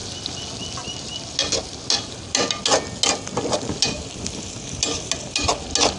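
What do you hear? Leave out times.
Onion and tomato masala sizzling in oil in a metal karahi, a little water just added, while a slotted metal spoon is stirred through it, scraping and clicking against the pan.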